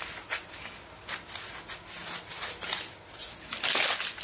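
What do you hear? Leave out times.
Scissors snipping through brown pattern paper in a long run of irregular cuts.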